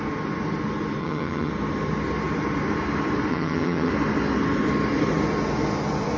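Siemens SC-44 Charger diesel locomotive running while it stands close by, a steady engine drone with a constant hum on top.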